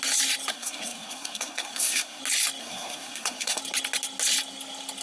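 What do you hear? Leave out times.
Metal spoon stirring a thick, wet bait dough in a plastic basin: irregular clicks and scrapes of the spoon against the bowl, with the squish of the mixture.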